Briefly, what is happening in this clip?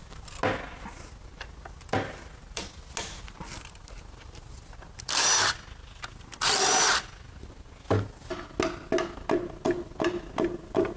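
Hand tools working the connecting-rod cap bolts of a GM 5.3L LH6 aluminium V8 block.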